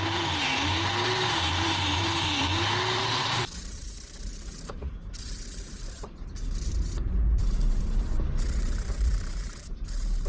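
Angle grinder fitted with a sanding disc running under load as a knife blade is pressed against it, its whine dipping and rising with the pressure; it cuts off about three and a half seconds in. After that, a sharpening stone rubs along the knife's edge in strokes about a second apart.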